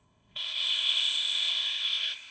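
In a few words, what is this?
angle grinder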